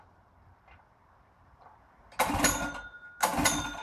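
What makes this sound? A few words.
small engine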